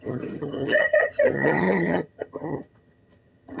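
A small Yorkshire terrier growling in several short bouts, held in its owner's arms.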